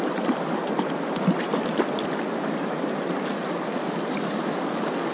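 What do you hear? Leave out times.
Shallow river running steadily over a stony riffle, a constant rushing of water.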